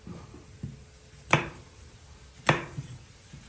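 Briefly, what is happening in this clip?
Kitchen knife slicing button mushrooms on a wooden cutting board: five loud, sharp knocks of the blade hitting the board, spaced irregularly, with a few lighter taps between.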